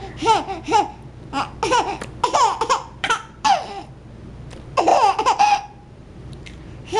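Baby laughing in a string of short, high-pitched bursts with pauses between them.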